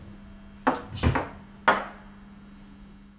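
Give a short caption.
Several sharp knocks and clatters of objects handled on a wooden desk.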